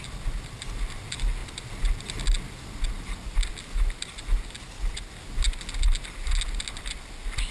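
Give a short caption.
Footsteps of a person walking through long grass.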